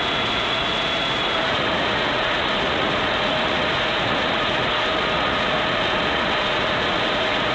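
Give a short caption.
Electric ducted fan of an RC Habu foam jet, heard from on board: a steady high whine over a broad rushing hiss.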